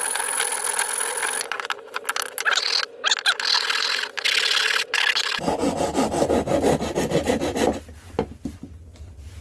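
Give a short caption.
A hand file scraping back and forth in a slot in a wooden frame, in quick repeated strokes, shaping a channel in the wood.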